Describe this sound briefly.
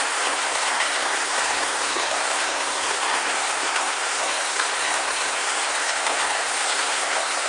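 Steady rain falling: a dense, even hiss of drops, with a few sharper single drop ticks now and then.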